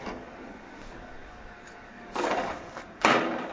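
A metal baking sheet scraping over a wire oven rack as it is pulled out of the oven, in two short bursts: about half a second in, and again past halfway.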